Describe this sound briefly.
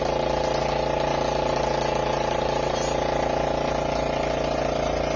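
Hero Splendor Pro's single-cylinder four-stroke engine running steadily after half-engine work, its pitch rising and falling slightly a few times.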